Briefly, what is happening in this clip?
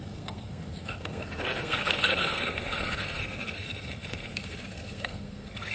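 Electric drivetrain of an Axial Wraith RC rock crawler whining under load as it climbs, with its tyres scrabbling over dirt and rocks.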